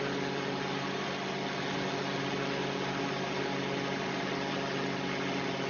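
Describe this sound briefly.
Quicksilver ultralight's engine and propeller running in flight.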